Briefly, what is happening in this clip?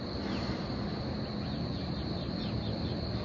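Insects keeping up one steady high-pitched trill over a faint low outdoor hum.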